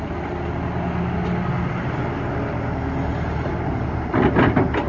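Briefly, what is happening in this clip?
Diesel engine of a Kato crawler excavator running steadily under hydraulic load while it digs and swings wet mud.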